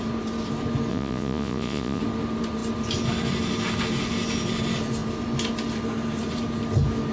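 Steady electrical hum with faint paper rustling and handling noise as loose sheets are shuffled, and one short low thump about three-quarters of the way through.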